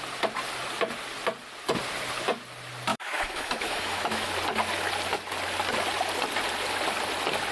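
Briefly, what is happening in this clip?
A bolo knife chopping into a green bamboo pole, opening it at the nodes.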